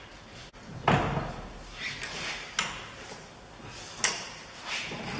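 Metal clunks and knocks from a car's front suspension strut and steering knuckle being worked together as the lower bolt is pushed through the knuckle. A handful of sharp knocks and clatters, the loudest about half a second in.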